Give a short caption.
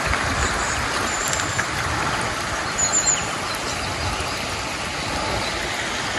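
Shallow river running over a gravel riffle: a steady, soft rush of water.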